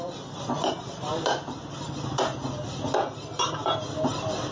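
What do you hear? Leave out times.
Scattered metallic clinks and knocks, about a dozen at irregular intervals, from a butcher's cleaver and a large steel bowl as meat and bones are handled.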